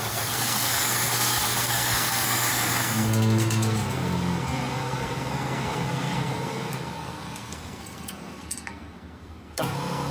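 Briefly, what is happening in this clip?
Lathe motor running with a steady low hum.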